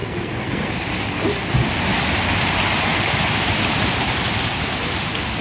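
Wind rustling through bamboo and tree leaves, a steady hiss that swells about a second in and holds.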